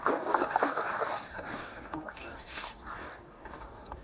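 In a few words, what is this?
water splashing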